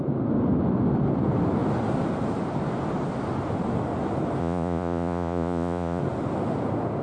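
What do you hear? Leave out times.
Tohoku Shinkansen train passing through the station at speed.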